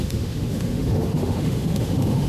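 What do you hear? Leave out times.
Rainstorm sounds: light rain beginning to fall over a steady low rumble.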